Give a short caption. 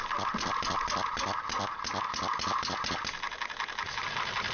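Model Farm Boy single-cylinder hit-and-miss engine running.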